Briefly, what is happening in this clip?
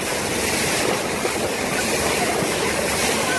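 Small motorboat under way on choppy sea: its engine running steadily, with water rushing past the hull and wind buffeting the microphone.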